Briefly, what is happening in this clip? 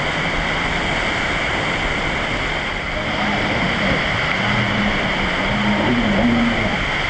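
Jet ski engine running over a steady rush of surf and wind noise.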